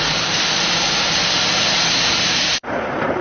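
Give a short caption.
Diesel engine of a RENFE series 301 shunting tractor running steadily with a strong hiss.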